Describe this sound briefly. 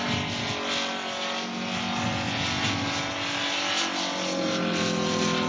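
A propeller biplane's engine running in flight.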